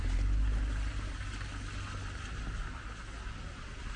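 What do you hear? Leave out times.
Street traffic on a city street in winter.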